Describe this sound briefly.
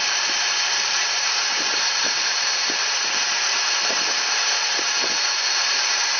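Lodge & Shipley engine lathe running with a boring bar cutting dry into the cast iron hub of a flat belt pulley: a steady machining noise with high steady whining tones and scattered ticks, more frequent later on, as the tool works through the rough, interrupted bore of the casting.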